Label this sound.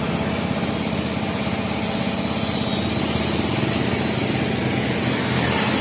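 traffic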